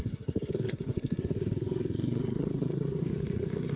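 Motorcycle engine pulling away, its firing pulses quickening over the first couple of seconds and settling into a steady drone at speed.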